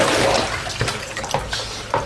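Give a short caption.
Kitchen tap running.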